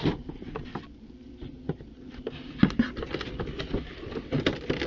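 Thin clear plastic packaging on a toy box crinkling and crackling as the box is handled, in scattered small clicks that grow busier near the end.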